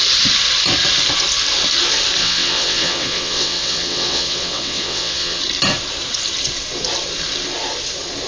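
Butter and milk sizzling in a saucepan on the stove while a wooden spoon stirs, with a few light knocks of the spoon against the pot and one sharp knock about five and a half seconds in. The sizzle slowly grows quieter.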